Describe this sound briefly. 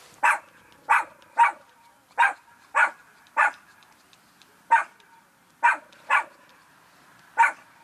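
Small fluffy black dog barking: about two dozen short barks, singly and in quick runs of two or three, at irregular gaps.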